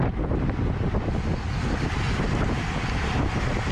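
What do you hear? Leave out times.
Steady heavy wind rush buffeting an action-camera microphone on a road bike riding in a pack at about 26 mph.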